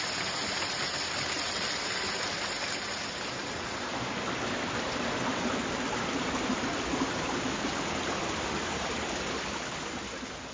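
Hot spring water falling down a rock face and running through rocky pools: a steady rush of water.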